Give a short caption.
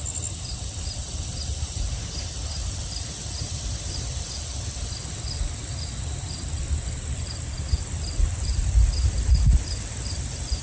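Summer insects, such as crickets, chirping faintly.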